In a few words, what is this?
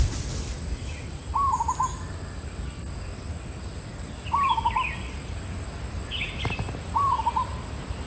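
bird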